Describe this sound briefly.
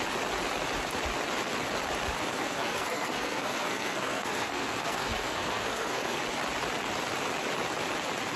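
Steady rain falling on a canopy tent and the ground around it: a continuous even hiss with a few scattered drop ticks.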